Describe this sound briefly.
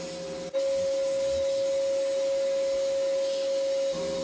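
Sandblast cabinet running: the steady hiss of the blast gun's air and abrasive grit stripping orange paint off a metal model car body, over a steady motor hum.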